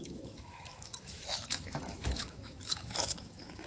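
Several people crunching and chewing crunchy chips (Takis and lime-flavoured Lay's), a string of short crisp crunches, with one dull thump a little past halfway.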